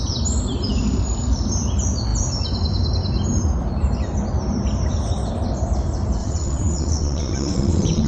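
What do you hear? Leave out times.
Several woodland birds chirping and singing throughout, many short high calls and trills overlapping, over a low steady rumble.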